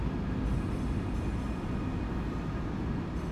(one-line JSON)
{"title": "Botanique, Rue Royale, Saint-Josse-ten-Noode, Belgium - Trains passing beside the Botanique", "date": "2013-06-19 17:58:00", "description": "The sound of the trains passing closely by, standing under the leaves in the Botanique.", "latitude": "50.86", "longitude": "4.36", "altitude": "25", "timezone": "Europe/Brussels"}